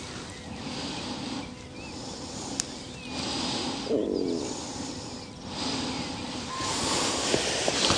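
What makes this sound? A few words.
clothing rustle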